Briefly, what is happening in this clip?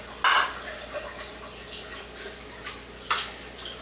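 Water from a water ionizer's outlet tube running at full flow into a kitchen sink and sample cups, with clinks and knocks of cups being handled.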